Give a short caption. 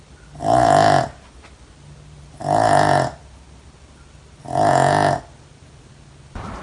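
A small dog snoring.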